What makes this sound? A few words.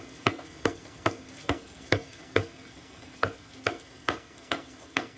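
machete chopping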